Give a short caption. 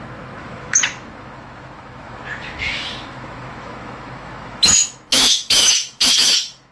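Black francolin calling.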